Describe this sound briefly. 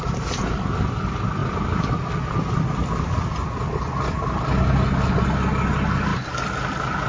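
Engines of a 2003 Luhrs 34 Convertible running at low speed as the boat manoeuvres into its slip: a steady low rumble with a faint whine above it.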